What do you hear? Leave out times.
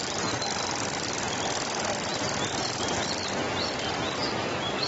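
Outdoor ambience of many small birds chirping over a steady rushing background.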